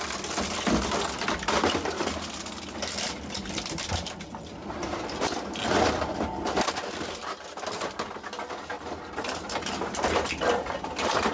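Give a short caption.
Industrial shredder chewing up inkjet printers: continuous cracking and crunching of plastic housings, with sharp clinks of metal parts as the cutters bite in.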